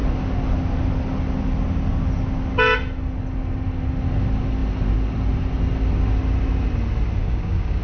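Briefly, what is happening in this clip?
Motorcycle running along the road with a steady engine drone and dense wind and road rumble.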